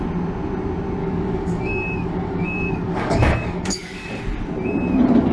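Door-closing warning beeps on a German regional train: a short high beep about every three-quarters of a second over the steady hum of the standing train. A sharp clack comes a little after three and a half seconds in, and near the end the sliding plug door moves shut.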